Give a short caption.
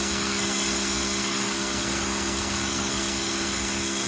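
Pressure washer running steadily: an even motor hum under the hiss of the water jet spraying onto concrete.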